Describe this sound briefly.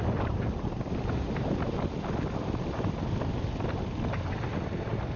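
Motorcycle riding at speed: wind rushing over the camera's microphone, with the bike's engine running steadily beneath it.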